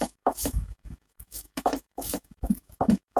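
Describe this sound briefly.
Close-up eating sounds: irregular wet chewing and mouth smacks as rice and chicken and fish curry are eaten by hand, along with the squish of fingers working rice into curry on a steel plate.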